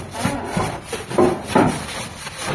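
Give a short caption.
A stiff-bristled brush scrubbing the soapy, bare painted steel rear floor pan of a Skoda Favorit in irregular rasping strokes.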